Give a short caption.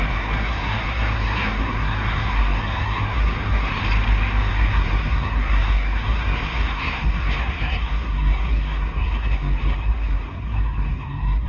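Steady wind buffeting the microphone, with tyre and road noise from a vehicle travelling at speed on a paved highway.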